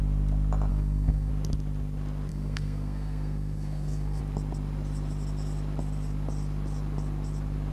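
Marker pen writing on a whiteboard: a run of short, quick scratchy strokes in the second half, over a steady low electrical hum.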